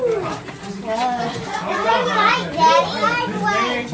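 Indistinct voices of children and others talking and calling out, with no clear words.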